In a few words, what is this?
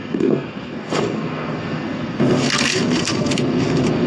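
tape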